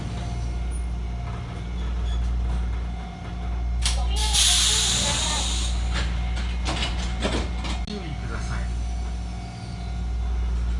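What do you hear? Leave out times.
Chikuho Electric Railway 3000-series electric car at speed, heard through open windows. Its nose-suspended traction motors are growling, with a deep rumble that swells and fades.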